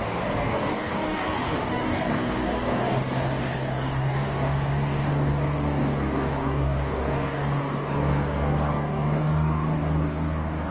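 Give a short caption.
Heavy diesel engines of a wheel loader and an Iveco semi truck running under load as the loader tows the truck up a sandy slope on a cable.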